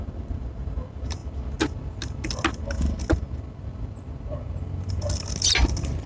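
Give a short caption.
Great tit and blue tit at a wooden tray seed feeder: faint, scattered sharp taps and clicks of the birds' feet and beaks on the wooden rail and the seeds.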